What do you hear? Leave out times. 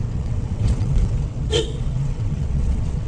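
A car's engine and road noise heard from inside the cabin while driving: a steady low rumble.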